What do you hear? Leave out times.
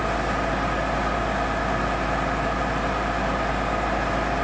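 Truck-mounted core drilling rig running steadily, with several steady high tones over the low hum of its engine.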